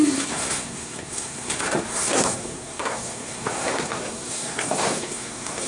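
Classroom room sound: a brief low murmured voice near the start, with scattered rustles and light knocks of people moving at their desks.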